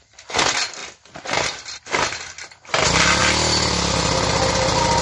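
Gas string trimmer being pull-started: a few quick rope pulls, then the small engine catches about three seconds in and runs steadily.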